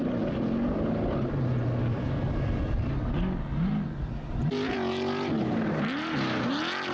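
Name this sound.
race truck engine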